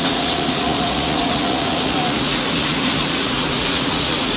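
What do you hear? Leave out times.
A fire hose spraying water onto a robotic milking stall and its floor, over the steady hum of the milking robots running their wash cycle.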